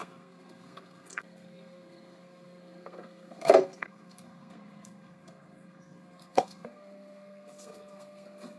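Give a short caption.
A steady machine hum whose pitch shifts a couple of times.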